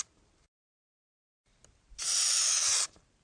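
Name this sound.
cockroach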